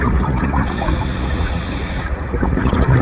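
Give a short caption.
Scuba diver breathing through a regulator, heard underwater.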